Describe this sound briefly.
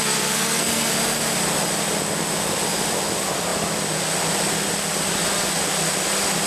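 DJI F550 hexacopter's six electric motors and propellers buzzing steadily, heard up close from the camera on board. The pitch wavers and shifts a little as the motor speeds change, over a thin, steady high whine.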